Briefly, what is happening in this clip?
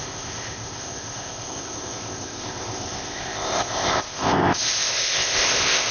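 CNC plasma cutting torch cutting metal plate.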